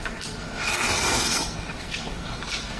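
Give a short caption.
Close-up eating sounds.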